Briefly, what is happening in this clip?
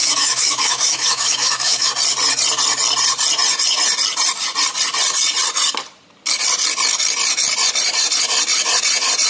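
A wet oval sharpening stone rasping in rapid, even back-and-forth strokes along a sickle's chipped steel edge, grinding the chips out to restore the blade's shape.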